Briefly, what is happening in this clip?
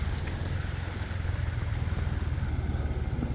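Bajaj Dominar single-cylinder motorcycle engine running at road speed under heavy wind rush on the microphone, a steady low drone with hiss.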